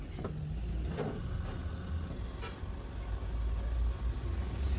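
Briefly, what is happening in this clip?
Crankshaft grinding machine running with a steady low hum.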